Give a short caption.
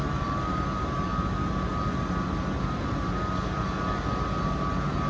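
Trains standing at a platform with their engines and equipment running: a steady low hum under a steady high whine.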